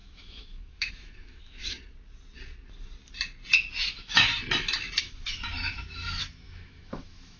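Metal spoon and scoop scraping and rubbing against a stainless-steel mixing bowl through thick muffin batter, in irregular strokes, with a single sharp click near the end.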